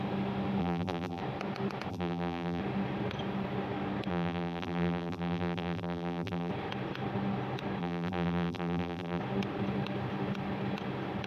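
Light, sharp taps, irregular at roughly two a second, as a new 16008 ball bearing is driven down onto a worm wheel's shaft with a drift. A steady low hum runs underneath.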